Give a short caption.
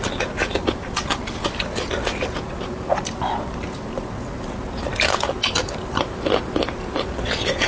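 Close-miked eating: chewing noodles and biting into spicy duck neck, with many sharp, irregular wet clicks and crunches.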